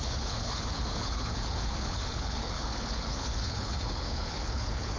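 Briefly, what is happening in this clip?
Steady outdoor city ambience: an even low rumble with a faint hiss above it, of the kind made by distant traffic and light wind on the microphone.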